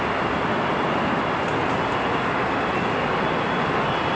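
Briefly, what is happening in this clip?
Steady din of heavy freeway traffic.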